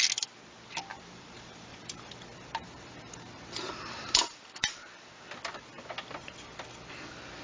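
Light metal clicks and ticks of a socket wrench backing out a 13 mm oil pump mounting nut that was found loose and turns out easily, with a brief rasp near the start and a sharper click about four and a half seconds in.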